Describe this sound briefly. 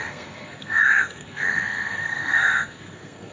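A group of house crows cawing.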